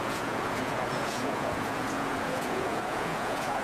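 A steady, loud rushing noise with a faint voice beneath it.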